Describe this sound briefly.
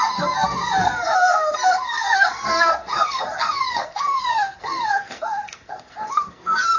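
Several five-week-old Siberian husky puppies whining and crying, many high, wavering cries overlapping.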